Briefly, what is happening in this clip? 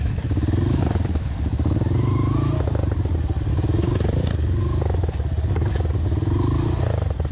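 Trail motorcycle engine running at low speed on a rough dirt track.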